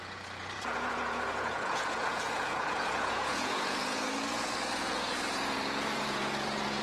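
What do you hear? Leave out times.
P-pump Cummins 6CTA 8.3 diesel with a 4-inch straight pipe and an HX40 turbo, heard at the exhaust stack while working under load.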